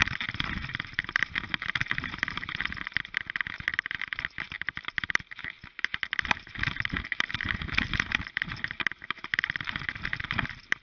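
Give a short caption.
Mountain bike riding fast down a rough dirt trail: wind rushing over the action camera's microphone, mixed with the rumble and rattle of the tyres and bike over bumpy ground, surging unevenly throughout.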